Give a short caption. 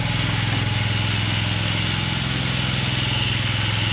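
Walk-behind power trowel's small gas engine running steadily while its float pan makes the first pass over a freshly poured concrete slab. The engine note wavers slightly up and down.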